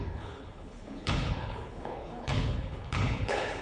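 A basketball bounced on a stage floor: about five thuds at uneven intervals, each with a short echo in the hall.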